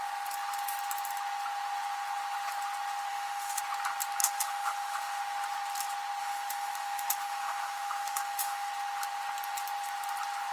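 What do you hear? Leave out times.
A steady high-pitched whine with scattered light clicks and ticks of small screws and plastic parts being handled as a drone's top cover is taken apart.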